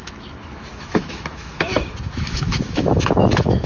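Footsteps crunching in snow. A few separate crunches come first, then a louder, denser stretch of crunching near the end.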